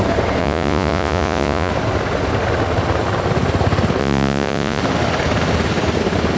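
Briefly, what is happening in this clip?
Military helicopter's rotor chop over a low engine drone, steady and unbroken.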